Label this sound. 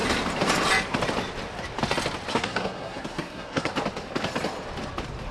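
steam train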